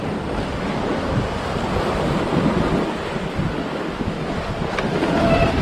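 Wind buffeting the microphone over the rush of seawater along the hull of a sailboat running under spinnaker: a steady noisy wash.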